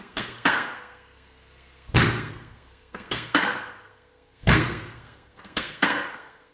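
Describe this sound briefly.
The cocked pelvic drop section of a chiropractic drop table giving way under a hand thrust on the sacroiliac joint.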